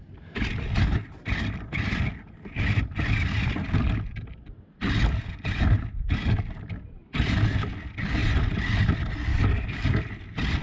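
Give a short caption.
Radio-controlled toy car driven in stop-start bursts: its electric motor whines and its wheels scrape over the ground, cutting out briefly many times.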